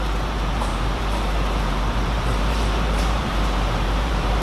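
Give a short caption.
Table tennis rally: the ball clicks quickly back and forth off the paddles and the table, each hit with a short pinging ring.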